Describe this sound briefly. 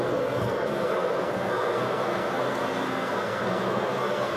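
Car engine and tyre noise heard from inside the cabin as the car pulls away from a stop and drives steadily.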